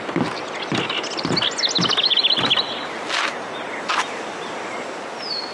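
Unhurried footsteps, a little under two a second, that stop about two and a half seconds in, with a small bird twittering in a rapid run of high chirps over the last steps. Two short noisy sounds follow, and a brief falling whistle comes near the end.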